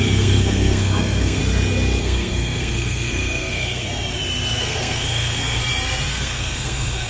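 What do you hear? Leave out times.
Small electric RC helicopter (Nine Eagles Bravo SX) whirring, its high motor whine wavering in pitch as the throttle changes, over a low steady rumble.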